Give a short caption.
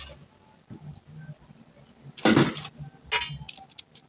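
Kitchen knife work by hand: scattered short scrapes and clicks as a knife cuts a tomato and peels and trims a red onion.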